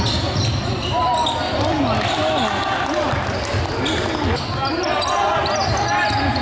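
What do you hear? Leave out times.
Live basketball game sound in a large hall: a ball bouncing on a hardwood court among scattered calls from players and spectators.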